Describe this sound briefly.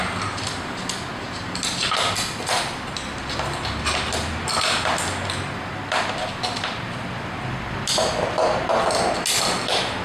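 A male Eclectus parrot pushing and mouthing a plastic bottle cap across a laminate floor: irregular clusters of sharp clicks and taps from the cap and beak knocking on the floor.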